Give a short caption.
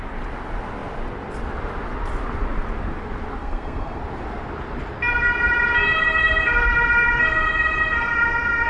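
Two-tone emergency vehicle siren alternating back and forth between two pitches.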